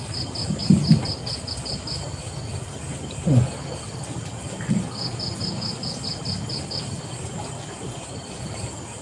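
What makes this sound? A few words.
cricket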